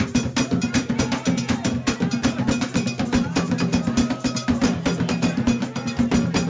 Santiago de Cuba, ritual de vodú, sacrificio de animales